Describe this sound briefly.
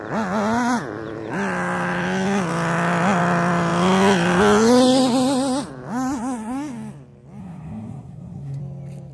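Nitro RC truck's small two-stroke glow engine revving up and down as the truck is driven, its pitch rising and falling with each burst of throttle.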